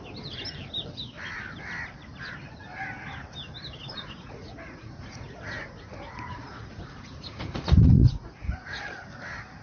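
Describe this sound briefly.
House sparrows chirping.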